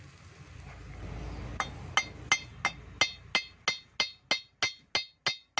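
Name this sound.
metal hammering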